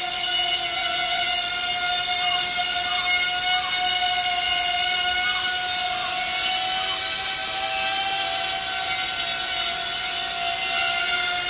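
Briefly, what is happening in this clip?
Hubsan H107D FPV X4 micro quadcopter in flight: a steady high whine from its four small propellers and motors, wavering slightly in pitch as the throttle shifts.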